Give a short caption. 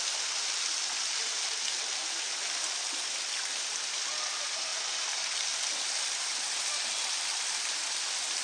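Water spilling over the rim of a fish tank in a small fall and splashing into a shallow pool below.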